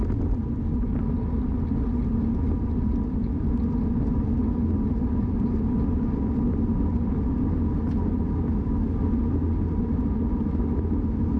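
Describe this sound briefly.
Loud, steady wind rush on the microphone of a camera mounted on a road bike that is riding at race speed in a pack, a heavy low rumble with no breaks.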